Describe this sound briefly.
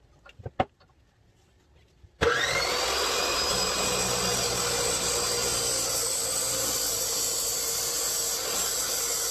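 Ingco 355 mm abrasive cut-off saw starting with a rising whine and running as its Ingco cut-off disc cuts stainless steel pipe.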